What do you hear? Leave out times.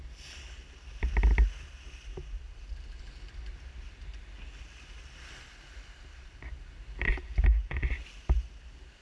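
A sailboat under way at sea: wind buffeting the camera's microphone and water rushing along the hull, a steady low rumble broken by irregular louder gusts and a few sharp knocks.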